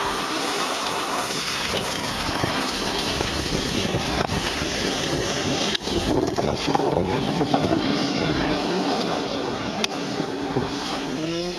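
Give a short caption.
Yamaha Banshee's 350 cc twin-cylinder two-stroke engine, breathing through FMF Fatty expansion chambers and PowerCore 2 silencers, revving up and down over and over as the quad is ridden, its pitch rising and falling with each throttle blip.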